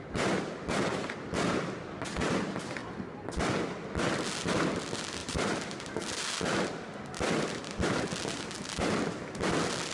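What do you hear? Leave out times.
Aerial fireworks going off in a continuous barrage.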